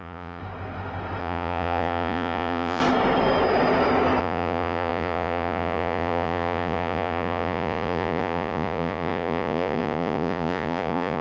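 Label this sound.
passenger train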